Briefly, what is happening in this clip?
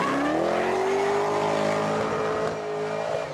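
Drift cars' engines revving hard, the pitch dropping and climbing again over and over as they slide, with tyres squealing and skidding.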